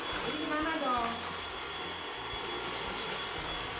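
Cordless stick vacuum cleaner running steadily, a rush of air under a constant high motor whine.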